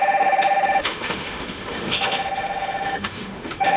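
Office telephones ringing in trilling bursts of about a second each: one at the start, another about two seconds in, and a third starting near the end.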